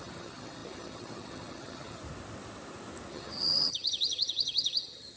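Chopped onion, green chilli and garlic sizzling in oil in a steel kadai. About four seconds in the sizzle cuts off and a bird calls with a quick run of about ten sharp, high chirping notes.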